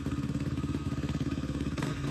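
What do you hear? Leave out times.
Dirt bike engine idling steadily.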